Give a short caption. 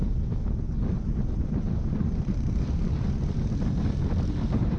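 Wind buffeting the microphone while riding: a loud, steady low rumble that drowns out most other sound.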